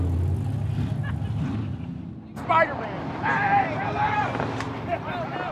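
A car engine rumbling at low revs as it drives off slowly, fading out about two seconds in. After a sudden cut comes loud movie dialogue.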